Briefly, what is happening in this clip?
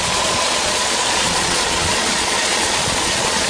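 High-pressure water jet spraying onto a homemade bladed turbine wheel, a steady hiss of spray mixed with the whir of the spinning wheel and its belt-driven generator, with a steady hum running through it.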